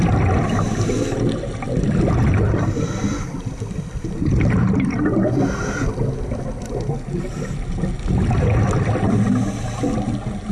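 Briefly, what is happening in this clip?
Scuba diver breathing through a regulator underwater: a short hiss on each inhale.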